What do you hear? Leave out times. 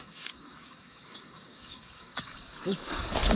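A steady, high-pitched chorus of insects.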